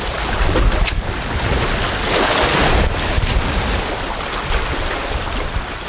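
Wind buffeting the microphone over ocean surf at the shoreline, with a wave washing in about two and a half seconds in. A couple of faint sharp clicks stand out over the noise.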